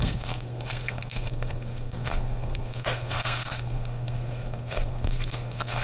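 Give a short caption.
Thick, clay-like pink slime being kneaded, squeezed and stretched by hand, giving irregular sticky pops, crackles and tearing sounds.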